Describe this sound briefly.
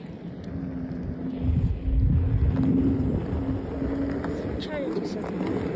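Wheels rolling over an asphalt road: a low rumble with a faint steady hum that comes and goes, ending in a sudden loud knock.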